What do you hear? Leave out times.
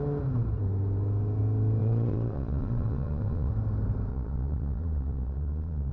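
Motorcycle engine running under way, its note mostly held steady but dropping and picking up again several times as the throttle is eased off and reopened.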